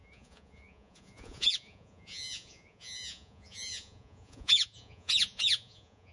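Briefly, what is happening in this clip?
Indian ringneck parakeets squawking.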